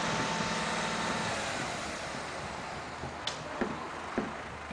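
A vehicle engine running steadily, with a pitched hum that drops away about one and a half seconds in. Four or five short sharp knocks follow in the second half.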